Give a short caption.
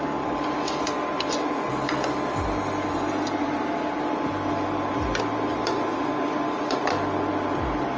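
Red silicone spatula scraping and tapping against a metal pot and steamer basket as sticky rice is stirred and scooped, giving scattered light clicks.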